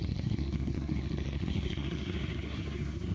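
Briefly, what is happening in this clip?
KTM 1290 Super Duke R's V-twin idling steadily through a Scorpion aftermarket exhaust.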